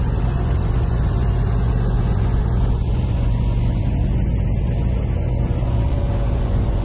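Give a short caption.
Massey Ferguson 246 DI 4WD tractor's diesel engine running steadily, pulling a tine cultivator through the soil.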